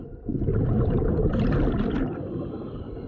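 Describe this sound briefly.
Scuba breathing through a regulator, heard underwater.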